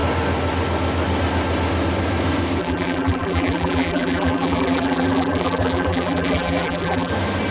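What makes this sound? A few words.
freight train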